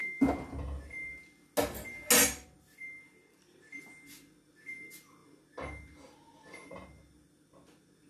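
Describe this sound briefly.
Cookware being handled on a gas stove: a pot and utensils clattering and knocking several times.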